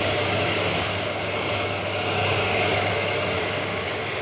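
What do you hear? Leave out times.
Pillar drill running steadily with a steady low hum, a small end mill in its chuck cutting a Woodruff key slot into a metal shaft.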